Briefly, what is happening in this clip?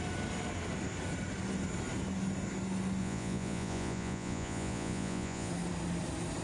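Aircraft tow tractor's engine pulling a Boeing 777-300ER by its nose-gear towbar, running under load with rolling noise from the taxiway.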